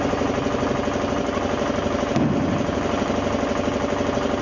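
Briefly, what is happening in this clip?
An engine running steadily at idle, a continuous unchanging mechanical hum.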